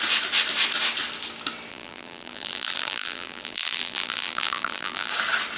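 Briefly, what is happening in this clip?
Hand spray bottle of sanitizer spritzing a rubber bung in several short hissing bursts. Before that comes a longer crackly, rattling hiss.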